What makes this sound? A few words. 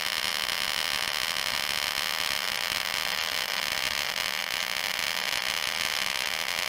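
arc welder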